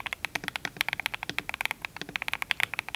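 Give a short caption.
Fast typing on an Akko 5075B mechanical keyboard with factory-lubed Lumia Duhuk Bitter Tea switches, a polycarbonate plate and PBT cherry-profile keycaps: a rapid stream of key clacks. Two single clicks come first.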